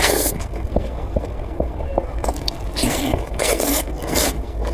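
Close-miked eating: crunchy bites and chewing of a fresh vegetable roll wrapped in rice paper, with small wet mouth clicks between the crunches. There is one crunch at the start and a run of several about three to four and a half seconds in.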